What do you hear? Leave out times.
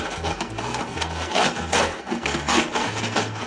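Small game pieces clicking and rattling against a cardboard box insert as they are pried out of its slots by hand, with irregular rustling and scraping.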